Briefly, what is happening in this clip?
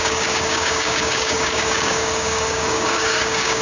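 Electric dog-grooming machine running steadily: a motor hum on one steady note over a hiss, with louder noisy stretches as it works through the Pomeranian's coat.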